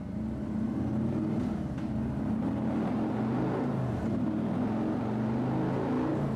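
Harley-Davidson Milwaukee-Eight 117 V-twin running through a Bassani 2-into-1 Super Bike exhaust with the bike on a chassis dyno. It comes up in loudness during the first second, then holds a steady speed with a slight waver in pitch.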